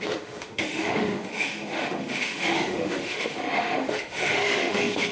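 A hand mixing wet flour batter in a steel bowl: continuous squelching and sloshing, with the fingers and batter scraping and knocking against the metal.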